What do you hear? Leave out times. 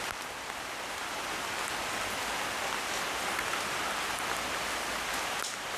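Light rain falling steadily, with a few sharp ticks.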